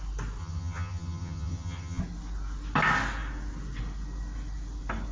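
Metal clicks and knocks as the mold of a silicone wristband press is worked by hand, with one louder metallic clatter that rings briefly about two and a half seconds in, over a steady low hum.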